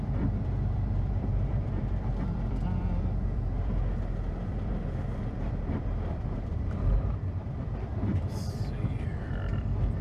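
Semi truck's diesel engine running as the truck rolls slowly, heard from inside the cab as a steady low rumble. A short hiss comes about eight and a half seconds in.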